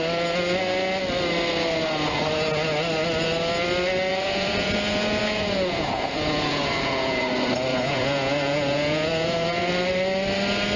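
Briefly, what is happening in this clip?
Rotax 125 Max two-stroke kart engine heard close up from on the kart at racing speed, its pitch climbing under acceleration and dropping sharply into each corner, several times over.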